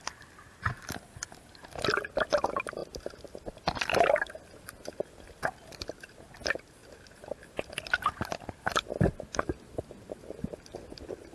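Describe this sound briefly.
Underwater camera sound while freediving: scattered sharp clicks and knocks of water and handling against the submerged camera, with near-empty stretches between them.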